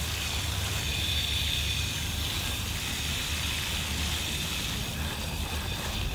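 Water spraying from a garden hose watering wand onto the soil at the base of a hydrangea, a steady hiss over a low rumble.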